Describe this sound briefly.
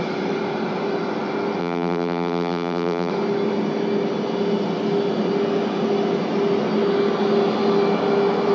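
Small twin-turbofan business jet taxiing, its engines giving a steady whine over a hiss that grows gradually louder as it approaches.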